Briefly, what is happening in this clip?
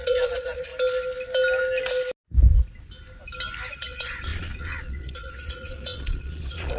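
Bells on a flock of sheep and goats clinking irregularly as the animals shift about in their pen.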